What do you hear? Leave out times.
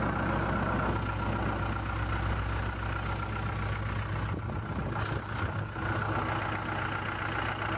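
John Deere 310SG backhoe's four-cylinder diesel engine idling steadily, with a steady whine above the engine note.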